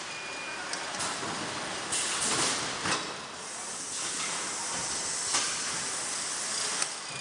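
Automatic carton packing line running: a steady mechanical din from the conveyors and case-handling machinery, broken by sharp clacks and knocks, the clearest about two and a half seconds in.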